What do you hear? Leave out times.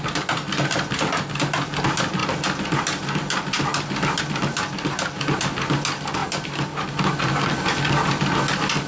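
Motorised treadmill running with a steady low hum, under quick, continuous tapping of a labrador's paws and claws on the moving belt.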